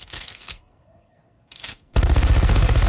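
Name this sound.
machine gun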